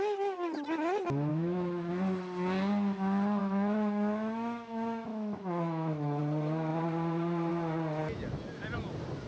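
Rally car engine revved hard: the revs bob up and down at first, then are held high and steady for several seconds with a brief dip in the middle, as the car tries to drive out of the roadside ditch. Near the end this gives way to a rushing noise of tyres on the loose road surface.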